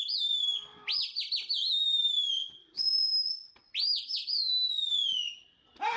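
A person whistling loudly to a flying flock of pigeons: a few quick rising swoops followed by long falling whistles, repeated several times. About five and a half seconds in, a few short, lower-pitched calls follow one another.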